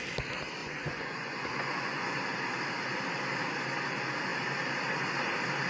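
Steady rushing noise inside a vehicle's cabin, with a couple of light knocks in the first second.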